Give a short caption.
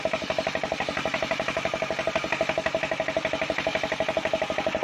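Engine-driven circular sawmill running with a fast steady engine beat, its large blade cutting waru (sea hibiscus) wood.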